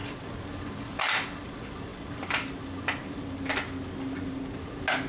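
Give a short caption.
A few short, sharp clicks spaced irregularly over a faint steady hum.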